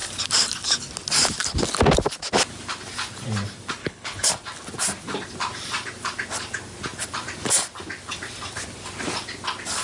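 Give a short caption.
French bulldog puppy playing on a bed comforter: rustling and scratching of the fabric with many small clicks, and short dog sounds.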